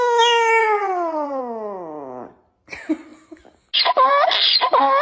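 A chihuahua's long drawn-out howl, sliding steadily down in pitch over about two and a half seconds. Then, about four seconds in, a donkey starts braying in quick repeated cycles.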